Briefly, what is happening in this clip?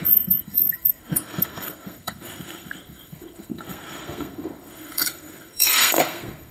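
CVT clutch parts and rubber drive belt being handled in the open belt case of an ATV.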